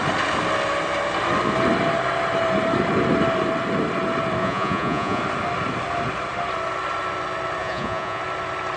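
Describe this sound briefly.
Kubota M6040SU tractor's diesel engine working under load as it pulls a disc plough through stubble, with a steady high whine over rough, uneven low noise.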